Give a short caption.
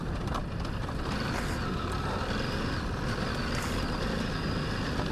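Ducati DesertX Rally's 937 cc V-twin engine running steadily as the bike rides over rough trail, mixed with wind rumble and a few sharp knocks from the tyres and suspension over the ground.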